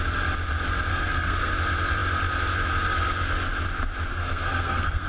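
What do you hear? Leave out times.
Go-kart engine heard from on board, running hard and continuously around the track, its high buzz easing and rising slightly in pitch through the corners. A deep steady rumble sits underneath throughout.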